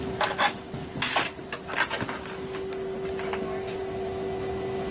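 Cabin ambience inside a parked Mitsubishi CRJ-700 airliner: a steady hum, with scattered knocks and rustles in the first couple of seconds.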